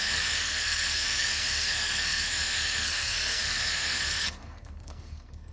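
Aerosol can of wasp killer spraying a steady hissing jet, which cuts off suddenly about four and a half seconds in.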